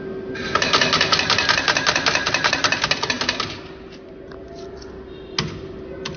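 Cristaltec 'Poppea' bar slot machine paying out a cash-out: coins clatter rapidly into the payout tray, about nine a second for some three seconds, then stop. A steady hum from the machine runs underneath, and two sharp clicks come near the end.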